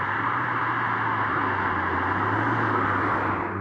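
Ford Fiesta ST hot hatch driving past at speed, a steady mix of engine and tyre noise that fades away near the end as the car goes by.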